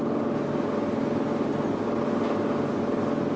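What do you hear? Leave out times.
Steady low room hum, with a few light scrapes of a marker drawing on a whiteboard.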